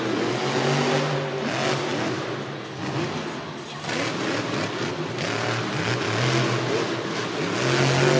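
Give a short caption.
Monster truck's supercharged V8 engine revving hard, its pitch rising and falling again and again.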